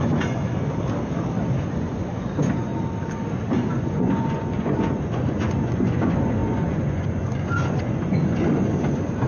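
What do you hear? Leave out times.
Goods wagons rolling slowly past on the rails while being shunted.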